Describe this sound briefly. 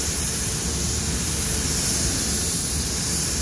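Spray gun hissing steadily as it lays a coat of automotive clearcoat.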